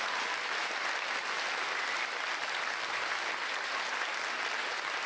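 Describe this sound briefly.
Audience applauding steadily: dense, even clapping from a full hall after a brass band performance.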